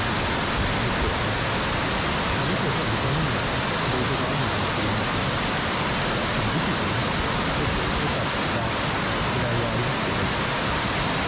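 Rushing water of Yudaki falls, a loud, steady, unbroken hiss of water cascading down rock.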